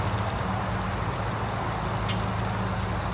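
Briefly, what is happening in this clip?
A steady low hum under a faint even hiss, with a few soft taps as a basting brush dabs sauce onto chicken drumsticks on a charcoal grill.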